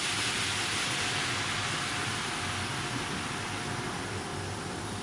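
MISSILE M5S CNC router's spindle milling a white plastic sheet: a steady thin whine under a loud hiss that slowly fades.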